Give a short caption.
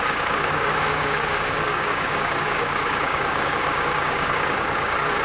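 Torpedo TD 55 tractor's air-cooled diesel engine running steadily as the four-wheel-drive tractor pushes through deep wet snow.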